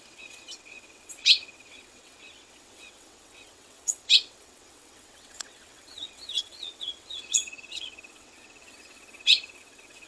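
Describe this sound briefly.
Birds calling.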